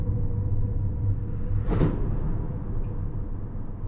Hayange, France - Inside the bridge
Inside the concrete viaduct overlooking the Hayange town. Traffic-related shocks are very violent. This is the expansion joint of the bridge.
9 February 2019, 17:00